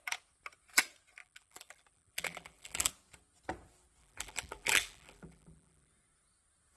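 Sharp clicks and clacks of loading and handling a PTR-91 rifle: a .308 Winchester cartridge thumbed into its polymer magazine, then the magazine and action handled. The clacks come in small groups, the loudest about five seconds in.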